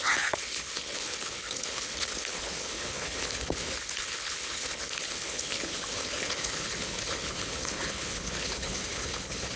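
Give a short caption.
Light drizzle: faint, scattered raindrop ticks over a quiet rural background.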